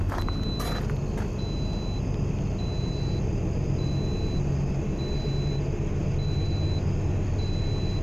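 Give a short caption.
A train high up the mountain slope, heard as a steady low rumble.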